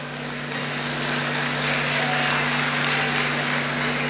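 Audience applauding in a hall, swelling about a second in and easing off near the end, with a steady low hum underneath.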